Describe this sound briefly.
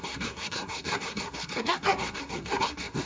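Trimmer outliner blade slid back and forth in a 1 Minute Blade modifier, metal rubbing and rasping in many short, uneven strokes as the blade's edge is filed to a slight bevel.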